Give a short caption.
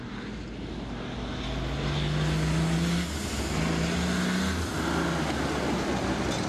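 Off-road competition 4x4 engines revving hard as they accelerate, their pitch climbing and dropping repeatedly through gear changes, with tyre and dirt noise over the top.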